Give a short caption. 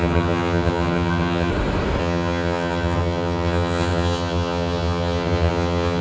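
Cars of a manifest freight train, tank cars and covered hoppers, rolling past close by: the steady noise of steel wheels running on the rails.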